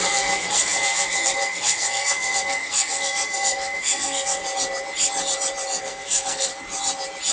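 Starter motor cranking a 6.9-litre IDI diesel V8 with its glow plugs removed: a steady whine under an unevenly pulsing hiss, the engine turning over without catching because the fuel system has not yet been bled.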